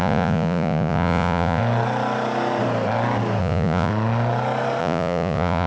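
3-litre diesel truck engine revved repeatedly through twin vertical exhaust stacks, its pitch rising and falling about five times in quick blips.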